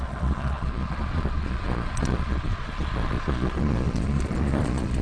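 Wind buffeting the microphone of a camera carried on a moving bicycle: a steady, fluttering low rumble with road noise underneath.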